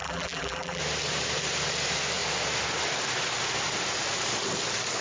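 Loud, steady rush of white water as an inflatable canoe runs down a small river drop, with water splashing against the hull.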